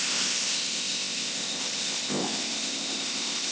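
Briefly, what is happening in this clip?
Pneumatic suction-cup gripper on an industrial robot.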